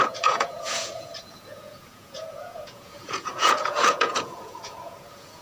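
Hands handling a plastic packaging tray holding a beard-trimmer kit: rubbing and sharp clicks in two clusters, one in the first second and another around four seconds in.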